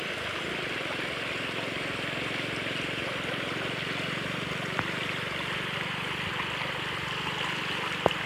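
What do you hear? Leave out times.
Shallow creek water rushing steadily past a low barrier of grass and stakes.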